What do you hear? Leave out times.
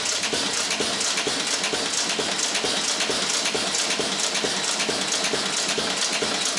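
Cooper Stover 6 hp type KC single-cylinder stationary engine starting up as its flywheel is turned by hand.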